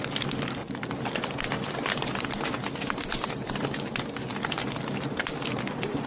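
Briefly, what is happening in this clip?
Wood logs burning in a fireplace, crackling with frequent irregular pops over a steady low rush from the flames.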